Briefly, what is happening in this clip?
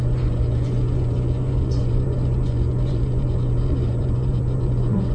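A steady low hum that does not change.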